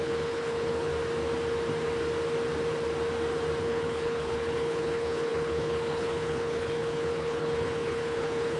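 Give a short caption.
DC welder supplying current for electrolytic etching of stainless steel, giving off a steady, pure, mid-pitched whine that holds one pitch without change, over a faint hiss.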